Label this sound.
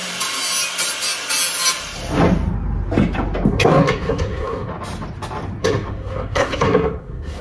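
angle grinder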